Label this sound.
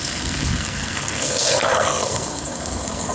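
water spray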